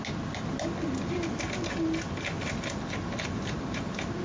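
Light, irregular clicking and ticking, several clicks a second, from a precision screwdriver turning out the tiny screws that hold the autofocus motor on a compact camera's lens assembly.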